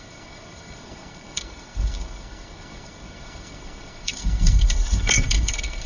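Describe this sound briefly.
Metal gear clinking and rattling as it is handled in an aluminum boat, with a few dull thumps.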